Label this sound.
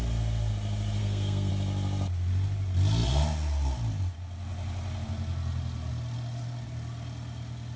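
car exhaust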